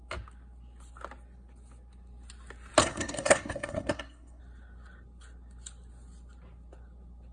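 An eyelet being set through a notepad cover with an eyelet-setting tool: a few light clicks, then about three seconds in a burst of clicking and crunching that lasts about a second, with one more click a little later.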